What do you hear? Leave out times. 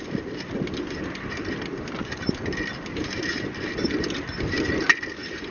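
Wind sculptures built from recycled plastic buckets, tin cans and bottles clattering and knocking as they spin and swing in the wind.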